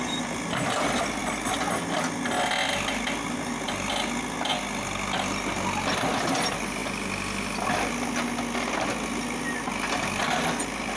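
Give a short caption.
Caterpillar backhoe loader's diesel engine running, its note shifting with load as the backhoe digs, mixed with frequent cracks and knocks of roots and branches breaking and the bucket working through the soil.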